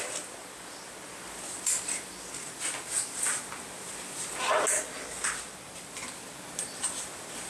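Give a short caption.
Hands handling scuba harness parts on a table: scattered clinks, taps and rubbing of metal D-rings and slides, nylon webbing and an aluminium backplate.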